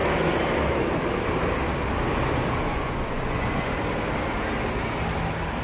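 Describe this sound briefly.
City street traffic.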